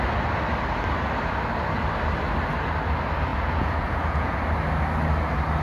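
Motorway traffic heard from a distance: a steady rumble and hiss of passing vehicles, with a low engine drone joining about four and a half seconds in.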